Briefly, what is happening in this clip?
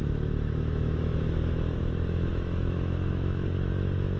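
Honda Astrea Grand's small single-cylinder four-stroke engine running under way through a bored-out Honda Absolute Revo (NF110) muffler on a custom neck, giving a deep, mellow bass exhaust note.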